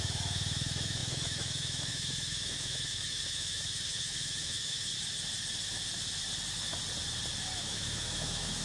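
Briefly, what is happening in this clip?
Steady, unbroken insect chorus, high-pitched and constant.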